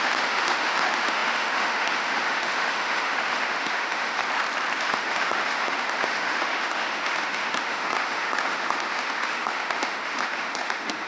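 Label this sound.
applause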